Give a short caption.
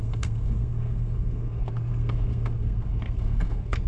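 Toyota Land Cruiser Prado's 1KZ-TE four-cylinder turbo-diesel running steadily under way, heard from inside the cab. Scattered sharp clicks and knocks come through over the engine hum.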